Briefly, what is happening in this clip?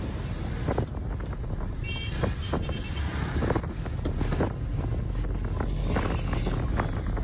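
Busy road traffic: a steady rumble of cars, motorcycles and buses passing.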